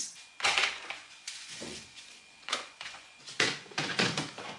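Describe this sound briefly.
Kitchen prep.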